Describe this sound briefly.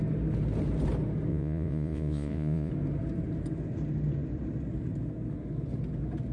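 Car engine and road noise heard from inside the cabin while driving, a steady low hum whose engine note rises and falls a few times with speed.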